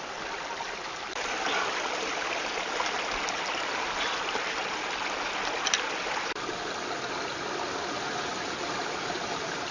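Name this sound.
stream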